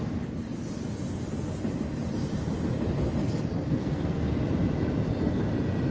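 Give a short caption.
Freight train rolling past: a steady rumble of steel wheels on rail, with scattered clicks as the wheels cross joints and occasional faint high wheel squeal.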